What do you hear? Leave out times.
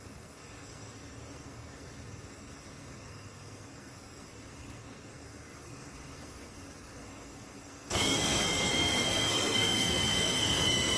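A steady air hiss.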